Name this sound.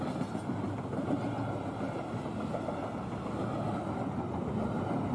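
freight train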